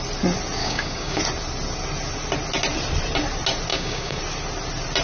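Pot of snap peas simmering on the stove, with light, irregular clicks and taps from the cookware, most of them in the middle, over a low steady hum.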